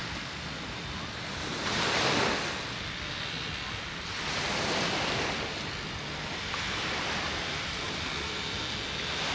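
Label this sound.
ocean waves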